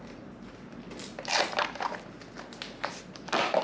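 Crinkling and tearing of packaging on the G FUEL powder tub: two short bouts, about a second in and again near the end.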